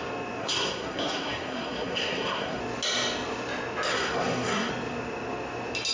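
Several sharp metallic clinks and clicks at irregular spacing, each with a brief ring, from a wrench and steel fittings knocking together as the bore welder is unbolted and taken off the bearing mount.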